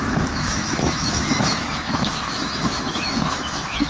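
Horses munching feed off the ground: a string of soft, irregular crunches about every half second to second.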